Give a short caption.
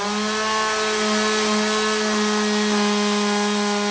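Two-stroke chainsaw cutting into wood, its engine held at a steady high pitch.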